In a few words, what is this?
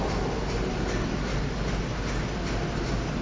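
room tone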